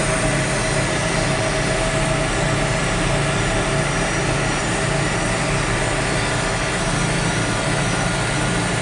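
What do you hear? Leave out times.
John Deere tractor engine running steadily while driving on the road, heard from inside the cab.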